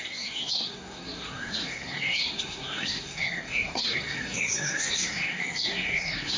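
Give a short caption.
Small garden songbirds chirping and twittering, faint.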